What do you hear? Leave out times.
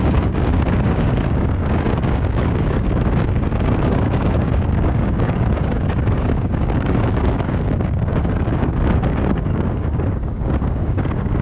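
Steady wind buffeting the microphone of a moving camera, mixed with road and traffic noise.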